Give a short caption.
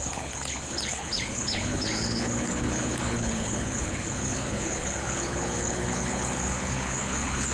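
Steady high buzzing of an insect chorus, with a bird calling in quick runs of short falling whistled notes.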